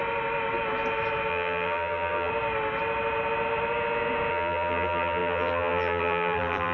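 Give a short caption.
DJI FPV quadcopter's motors and propellers whining in flight, a steady multi-tone hum that slowly drops in pitch.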